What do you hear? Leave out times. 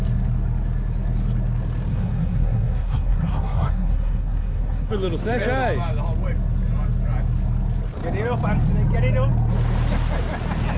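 Fishing charter boat's engine running with a steady, even low hum.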